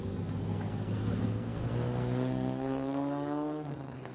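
Engine of a vintage production sports car running close by, its note climbing over a couple of seconds and then stopping near the end.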